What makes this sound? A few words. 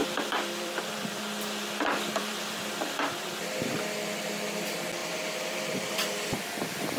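hammer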